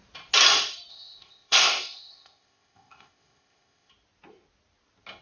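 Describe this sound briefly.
TorkDrive torque limiter on a manual valve handwheel slipping with a series of metallic clicks.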